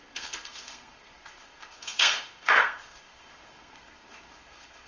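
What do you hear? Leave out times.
Sharp snipping clicks of cutters going through dried flower stems, in pairs.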